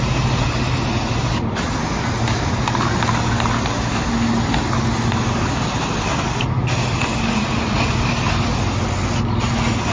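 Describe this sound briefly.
Aerosol spray paint can hissing as black paint is sprayed onto styrofoam, broken by a few brief gaps, over a low steady hum.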